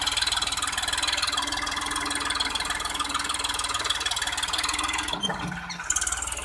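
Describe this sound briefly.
New Holland 3630 tractor's three-cylinder diesel engine running under load as it crawls over loose dirt, with a steady high whine that comes and goes.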